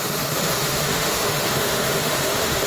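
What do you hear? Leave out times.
Micro hydro turbine running on one 20 mm nozzle: a water jet driving a cast-aluminium Turgo wheel coupled to a washing-machine direct-drive motor used as a generator. A steady rush of water and spray with a mechanical hum that grows slowly louder.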